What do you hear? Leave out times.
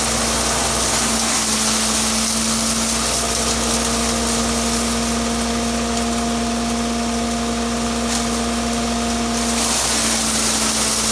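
John Deere 850 tractor running a Harper Goosen CS-5400 chipper shredder off its PTO with a steady hum.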